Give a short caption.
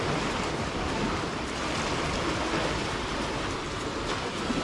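Sea waves washing and splashing against the concrete tetrapods of a breakwater, swelling and easing, with wind on the microphone.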